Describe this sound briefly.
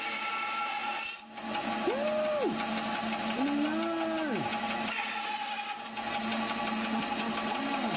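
Old Craftsman bandsaw running steadily, cutting through the cardboard casing and packed clay and black powder of an Estes C6-5 model rocket motor.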